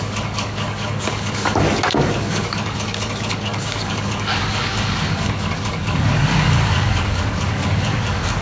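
Steady low mechanical hum, with a brief sharp clatter of hard parts knocking together about one and a half seconds in as the tool is handled.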